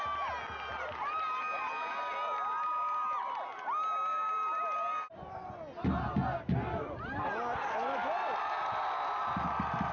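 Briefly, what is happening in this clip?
Soccer crowd cheering and shouting, with many long yells over one another, as a goal is scored. The cheering drops out briefly at a few edits.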